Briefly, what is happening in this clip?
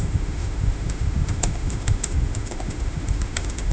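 Typing on a computer keyboard: irregular keystroke clicks coming in short runs, over a faint steady hum.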